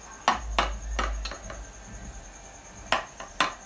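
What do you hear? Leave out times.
Metal utensils knocking and clinking against a glass baking dish and plates as lasagna is cut and served.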